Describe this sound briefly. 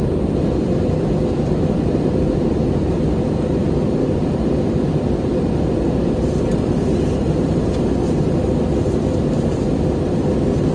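Airliner cabin noise during the climb: a steady low rumble of engines and rushing air, heard from a window seat.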